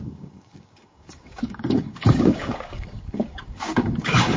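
Water splashing in bursts, about two seconds in and again about four seconds in, as a hooked giant snakehead (toman) thrashes at the boat's side while being landed.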